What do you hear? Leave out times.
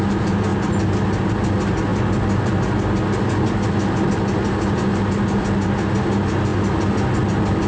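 Electric train heard from its cab while running: a steady deep hum with a constant drone under it, over an even rumble of wheels on rail.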